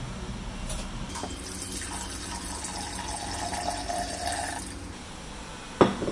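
Water poured into a rice-cooker pot of fish in tomato sauce, splashing and filling steadily, then stopping about five seconds in. A short, sharp, loud hit comes near the end.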